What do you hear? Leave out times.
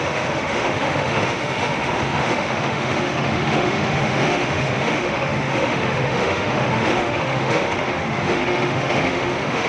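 John Deere 5075 4WD tractor's diesel engine running steadily under way, with a strong low hum.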